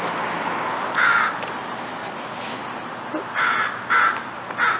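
American crows cawing: one caw about a second in, then three short caws in quick succession near the end.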